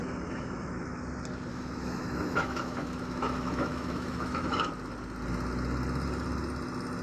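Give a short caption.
Caterpillar E120B hydraulic excavator's diesel engine running steadily as it digs and swings.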